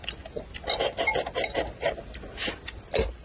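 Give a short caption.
Close-up eating noises: noodles slurped and chewed from a porcelain bowl, with chopsticks scraping and clicking against the bowl in short, irregular bursts.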